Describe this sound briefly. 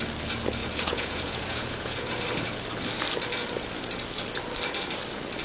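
Small dog licking the cream filling off an Oreo cookie held in fingers: a fast, steady run of small wet licks and tongue clicks.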